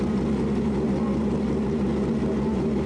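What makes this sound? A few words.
motorcycle engine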